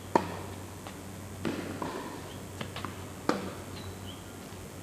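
Tennis rally on a hard court: a ball struck back and forth by rackets and bouncing, as a series of sharp pocks. The loudest comes about a third of a second in, another about three and a half seconds in, with softer hits and bounces between.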